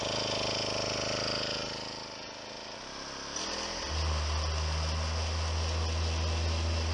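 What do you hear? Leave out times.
Small petrol engine of a vibrating power screed running steadily at high speed while the screed levels fresh concrete.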